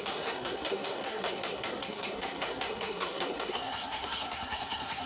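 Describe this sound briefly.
Power hammer running and striking in a fast, even rhythm, with a steady mechanical hum under the blows.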